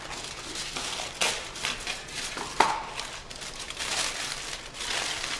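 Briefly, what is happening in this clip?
Aluminium foil being crumpled and crinkled by hand as it is wrapped around a stalk of celery.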